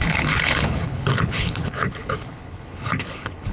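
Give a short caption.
Kitchen knife chopping onion, celery and carrot on a wooden cutting board: runs of quick, sharp chops with short pauses between.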